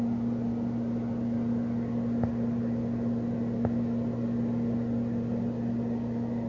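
A steady low hum over a faint even hiss, with two faint clicks about two and three and a half seconds in.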